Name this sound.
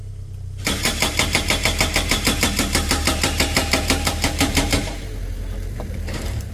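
engine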